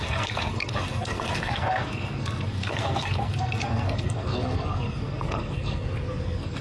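Hands sloshing and rubbing whole squid in a large metal basin of water, with splashes and drips as the squid are washed and lifted out.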